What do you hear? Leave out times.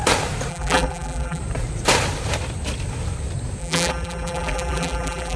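Machete chopping into brush and woody stems.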